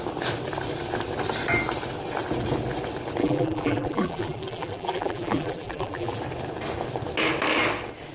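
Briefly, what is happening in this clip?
Bathua leaves boiling in water in a stainless steel pot, a steady bubbling hiss. A steel ladle clinks and scrapes against the pot several times as it stirs and lifts out the liquid.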